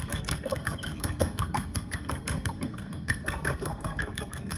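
Egg and milk mixture whisked briskly with a metal utensil in a glass bowl: fast rhythmic clinks of metal against glass, several a second, with the liquid sloshing.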